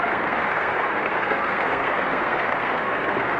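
Large crowd applauding steadily on an archival speech recording.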